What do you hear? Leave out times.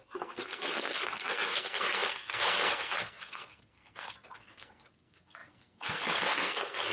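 Rummaging through zip-lock plastic bags and a plastic box of beads: plastic crinkling and beads rattling in two long spells.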